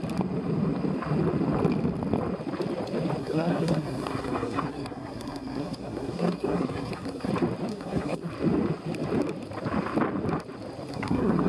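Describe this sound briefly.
Wind buffeting the microphone of a bicycle-mounted action camera while riding in the rain, mixed with the hiss of tyres on a wet lane and frequent knocks and rattles from the bike on the rough surface.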